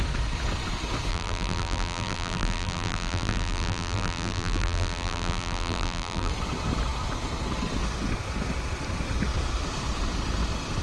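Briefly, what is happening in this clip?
Motorcycle riding at road speed: heavy wind rush on the microphone with the 2022 Kawasaki Versys-X 300's parallel-twin engine running underneath.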